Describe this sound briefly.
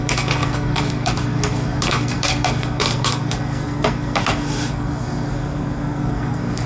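A silicone spatula scraping chopped cucumber mixture out of a plastic food-chopper bowl and knocking against the bowls.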